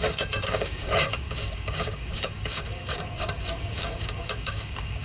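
Lug nut being spun by hand onto a new wheel stud, with faint, irregular small metallic clicks and scraping as the nut and washers turn on the threads.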